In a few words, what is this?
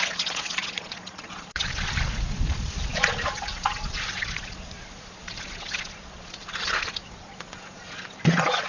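pouring water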